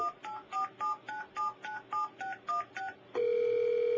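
Touch-tone (DTMF) telephone dialing: a quick run of short two-note beeps, about three or four a second, as the phone number 9797616 is dialed automatically. A little after three seconds in, the beeps stop and a steady ringback tone begins, the line ringing through to the called party.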